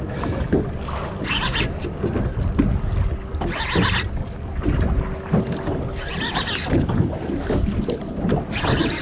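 Water splashing and slapping at the side of a small fishing boat every two to three seconds, with wind buffeting the microphone.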